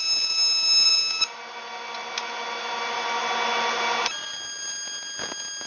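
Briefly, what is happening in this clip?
AC TIG welding arc on aluminium, buzzing steadily with a high-pitched hum over a hiss.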